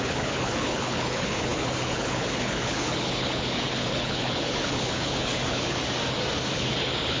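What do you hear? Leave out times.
Heavy rain falling, a loud, steady hiss that drowns out everything else.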